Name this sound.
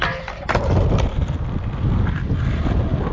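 skateboard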